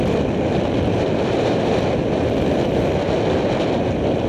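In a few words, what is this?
wind noise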